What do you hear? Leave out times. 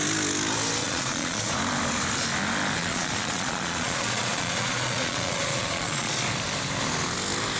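Motocross bike engines revving up and down as the bikes ride the track, their pitch rising and falling.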